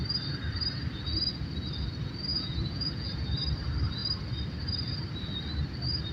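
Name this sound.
cricket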